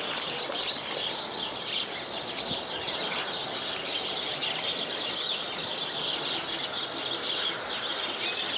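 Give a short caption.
Dense, steady outdoor chorus of many quick high-pitched chirps from birds or insects.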